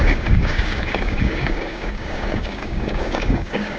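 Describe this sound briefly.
Mountain bike riding up a dirt singletrack: low rumble and buffeting of wind on the camera microphone, with tyre noise and scattered clicks and rattles from the bike.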